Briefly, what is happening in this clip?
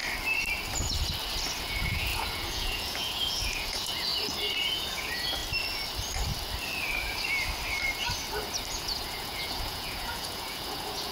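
Wind gusting over the microphone in irregular low rumbles, with small birds chirping and whistling in the surrounding trees throughout.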